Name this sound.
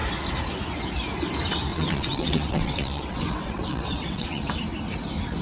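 bird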